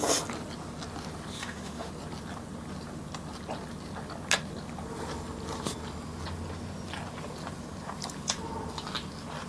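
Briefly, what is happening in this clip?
Close-miked chewing and biting by two people eating beef caldereta with rice and stir-fried bok choy by hand.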